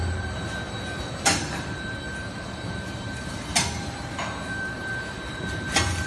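Automatic glove packing and wrapping machine running: a steady mechanical hum with a thin steady whine, broken by a sharp clack about every two and a quarter seconds as the machine cycles, three times.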